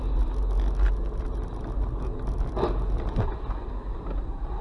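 Car driving on a wet road, heard from inside the cabin: a steady low rumble of engine and tyres, with two short knocks about three seconds in.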